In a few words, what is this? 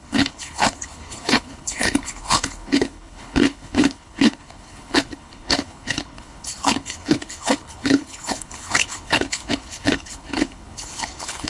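ice chewing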